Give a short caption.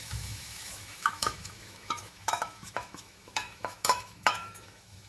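Spoon stirring cornflour slurry in a steel bowl, and the slurry pouring into a pan of frying vegetables with a faint sizzle.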